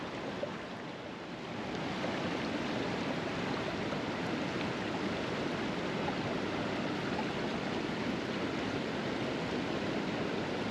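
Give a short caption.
Stream water rushing steadily.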